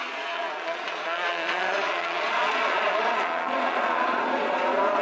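Racing cars' engines revving hard, several pitches wavering up and down as they rise and fall, getting louder about a second in.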